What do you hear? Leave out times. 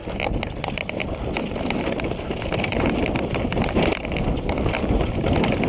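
Orbea downhill mountain bike descending rocky, leaf-strewn singletrack. Tyres crunch over dry leaves and rocks in a continuous rapid clatter, with the bike rattling over the bumps and a steady low rumble of wind on the microphone.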